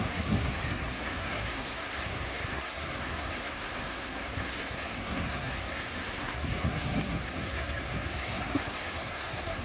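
Water spouting through a gap in a wooden lock gate and splashing into the lock chamber below, a steady rushing, with wind buffeting the microphone.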